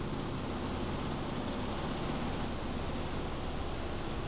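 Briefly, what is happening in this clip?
Sunflower seed dehulling and cleaning machinery running steadily: a continuous loud rushing noise with a faint steady hum.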